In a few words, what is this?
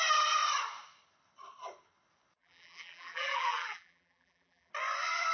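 animal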